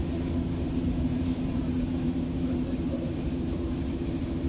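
Hamburg U-Bahn DT5 train running between stations, heard from inside the car: a steady hum from the electric traction drive over a constant low rumble of wheels on rail.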